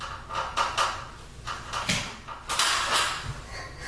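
Glass shade and bulb being handled at a vanity light bar's metal socket: a run of short scrapes and light knocks, loudest a little past halfway.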